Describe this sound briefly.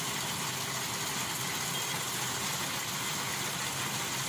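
GreenStar rice combine harvester's engine running steadily under load while cutting and threshing rice.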